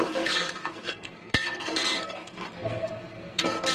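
Slotted steel spoon scraping and clinking against a metal cooking pot while stirring a thick chicken and potato masala. It comes in several bouts, with a sharp clink about one and a half seconds in.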